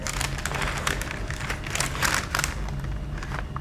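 Baking paper crinkling as it is gripped and handled around a plate, in quick irregular rustles for about the first two and a half seconds, then quieter.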